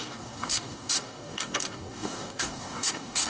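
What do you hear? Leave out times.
Irregular sharp metallic clicks and clacks of a hand wrench working the ignition coil bolts.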